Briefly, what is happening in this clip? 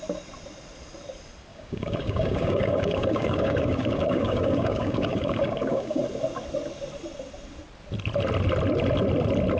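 A scuba diver breathing through a regulator underwater.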